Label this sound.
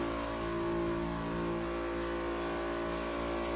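car engine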